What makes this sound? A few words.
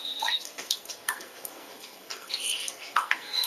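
dog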